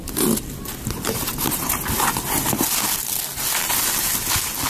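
A cardboard box pulled open by hand, with one louder rip or thump under a second in. Then plastic bubble wrap crinkles and rustles as the wrapped item is lifted out and handled.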